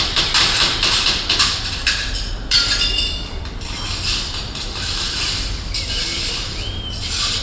Athens. Fixing a balcony baffle - 05.05.2010
Kolonaki, May 2010